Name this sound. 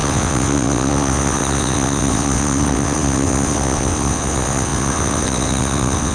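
cricket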